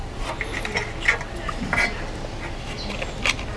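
Scattered light clicks and knocks of a metal 35 mm SLR body, a Yashica TL-Electro, being picked up and turned over by hand, over a low steady background hum.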